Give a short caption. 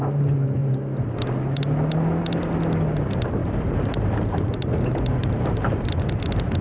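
Holden Barina's four-cylinder engine pulling hard under acceleration, heard inside the cabin.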